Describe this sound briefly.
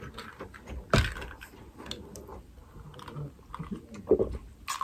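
Small, faint mouth clicks.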